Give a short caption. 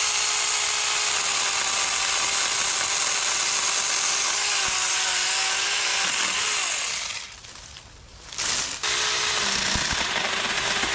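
Saker 20V cordless mini chainsaw running and cutting through fruit-tree branches in five runs broken by short pauses. The motor's whine dips in pitch now and then as the chain cuts.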